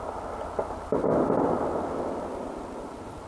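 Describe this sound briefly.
Distant fireworks popping and crackling: scattered single pops.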